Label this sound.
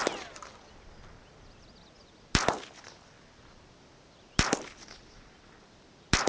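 rifle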